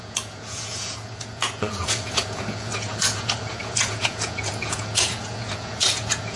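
Crisp cucumber being chewed close to the microphone: scattered sharp crunches and mouth clicks about once a second, over a faint low steady hum.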